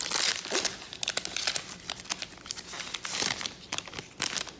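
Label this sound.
foil wrapper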